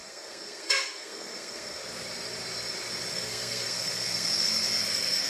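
Heavy diesel engines of a tanker truck and a tour bus crawling through a tight bend, growing louder as they draw near. A single sharp knock comes about half a second in, and a high steady whine joins near the end.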